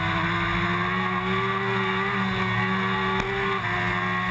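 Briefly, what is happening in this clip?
Suzuki GSX-R 1000's inline-four engine at racing speed, its pitch climbing and falling through acceleration, gear changes and braking.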